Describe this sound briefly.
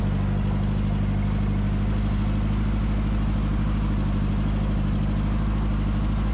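Ford 8N tractor's four-cylinder flathead engine running.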